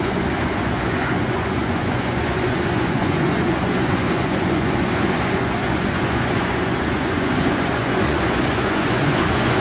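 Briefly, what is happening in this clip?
Steady outdoor rushing noise of wind and water.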